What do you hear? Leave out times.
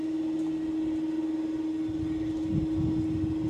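Electric ATV winch motor running steadily with a constant whine, paying out cable under the load of an aluminium boat being lowered from a truck rack. A few low knocks sound briefly.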